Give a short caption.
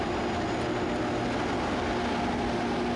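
Class 92 electric locomotive 92001 passing with a train of empty steel-carrier wagons.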